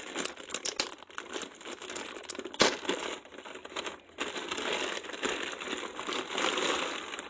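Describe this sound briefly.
Clear plastic wrapping crinkling and cardboard packaging rustling as a VR headset is unpacked by hand.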